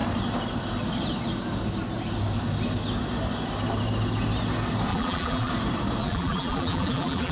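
Sparrows chirping faintly: scattered short, high, quickly falling chirps, over a low steady hum.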